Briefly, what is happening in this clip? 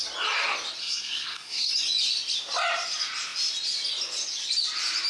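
Parrots chirping and chattering, many calls overlapping.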